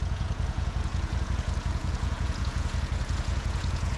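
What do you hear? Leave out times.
An ODES 650 ATV engine idling steadily, with a small shallow stream trickling over stones close by.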